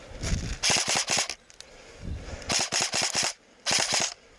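Airsoft M4-style electric rifle firing three short bursts of rapid shots. The first comes about half a second in, the second about two and a half seconds in and the last just after four seconds, each burst a handful of sharp clacks.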